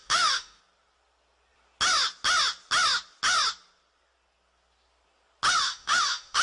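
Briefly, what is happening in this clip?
Crows cawing: quick runs of four or five harsh caws with short pauses between them.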